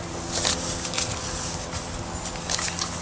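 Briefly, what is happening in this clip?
Light scuffs and clicks as a garden rake is brought over and laid down on the bed of loose soil, over a faint steady buzzing hum.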